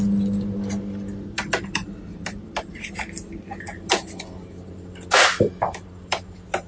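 Small clicks and taps of a laptop's plastic lid and LCD panel being handled and tilted at the hinge. A sharp snap comes about five and a half seconds in and is the loudest sound, with another a second earlier. A low hum fades out in the first couple of seconds.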